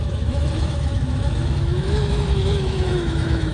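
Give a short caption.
Rlaarlo MK-07 1/7-scale RC crawler's brushed motor and gear drivetrain whining as it climbs a dirt slope in all-wheel drive.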